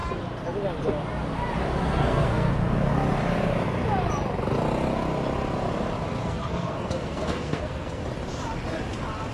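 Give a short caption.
Busy street ambience.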